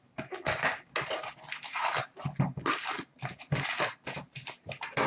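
Hockey card packaging being torn open and handled by hand: an irregular run of short tearing, crinkling and rustling sounds.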